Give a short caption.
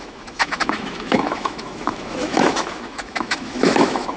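Tennis racquets striking the ball back and forth in a long baseline rally on a clay court.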